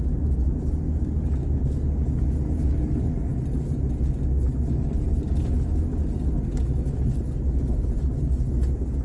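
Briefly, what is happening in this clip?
Car driving: a steady low rumble of engine and tyre noise.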